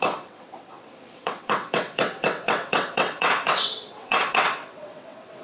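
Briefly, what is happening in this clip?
Sharp metallic clinks of tools on engine parts: a few single strikes.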